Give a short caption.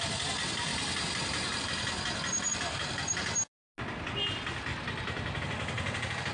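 Busy market street noise: motorcycles running close by and people's voices around.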